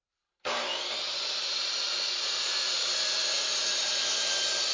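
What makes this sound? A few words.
miter saw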